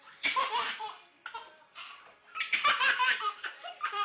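A baby's hearty belly laughs, in two loud bouts: about half a second in and again near three seconds. He is laughing at scratching.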